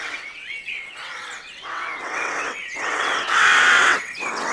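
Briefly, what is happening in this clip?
A colony of rooks cawing, many harsh calls overlapping, rising to louder bouts of cawing several times, with smaller birds chirping underneath.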